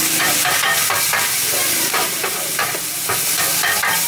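Metal spatula scraping and clacking against a wide steel frying pan in quick, irregular strokes while bean sprouts and greens are stir-fried, over a steady sizzle.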